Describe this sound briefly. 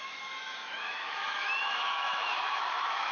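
Large arena crowd cheering and applauding, with many whoops and shouts over the clapping.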